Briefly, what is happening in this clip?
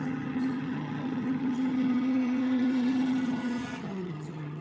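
Racing powerboat's outboard engine running at high revs.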